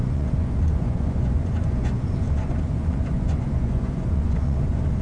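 Steady low rumble of workshop background noise, with a few faint light ticks scattered through it.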